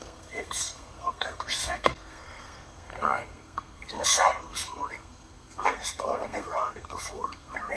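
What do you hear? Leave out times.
Whispered speech: soft hushed talking with sharp hissing consonants.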